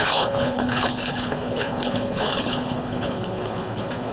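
A foil Pokémon card booster pack being torn open and crinkled in the hands, with a few sharp crackles in about the first second and quieter handling after.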